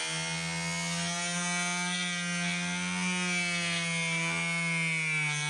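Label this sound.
oscillating multi-tool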